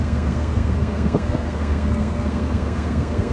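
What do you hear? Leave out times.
Steady low hum of a ship's engine and machinery running.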